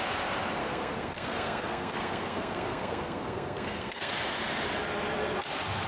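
Badminton rally: rackets hitting the shuttlecock in several sharp smacks about half a second to a second and a half apart, the strongest near the end, over the steady background noise of a large sports hall.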